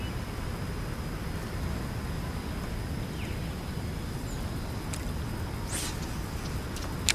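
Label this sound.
bird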